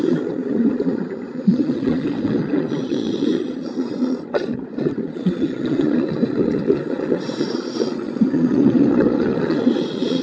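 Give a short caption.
Scuba regulator breathing heard underwater: a continuous bubbling rumble.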